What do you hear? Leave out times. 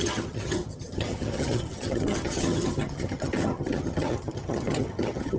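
Unboxing handling noise: a cardboard box and a cloth drawstring bag rustling, scraping and knocking as a helmet is lifted out.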